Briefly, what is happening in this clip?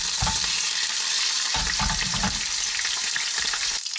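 Fish frying in hot oil in a nonstick pan on a portable gas stove.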